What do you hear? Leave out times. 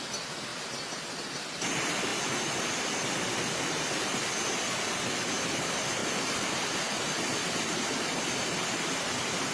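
Steady rushing of a shallow rocky stream, its level shifting at a few points.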